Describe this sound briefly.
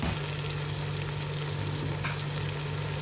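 Fish, tomato and carrot biryani base frying in oil in a cooking pot: a steady sizzle while it is stirred, with a few sharp clicks scattered through.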